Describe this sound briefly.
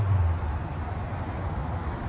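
A motor vehicle passing on the street.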